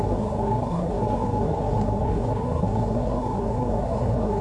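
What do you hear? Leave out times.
A small engine running steadily at a constant speed, with an even, unchanging pitch.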